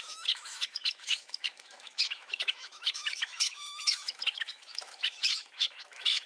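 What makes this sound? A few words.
cockatiel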